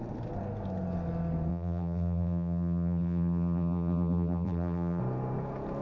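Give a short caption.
Car engine heard from inside the cabin, accelerating on a race track: the revs climb and drop back at each gear change several times, easing off for corners in between.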